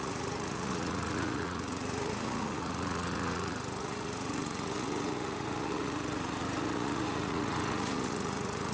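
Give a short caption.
Small four-stroke push lawn mower engine running steadily under load as the mower is pushed through the grass, its pitch wavering slightly.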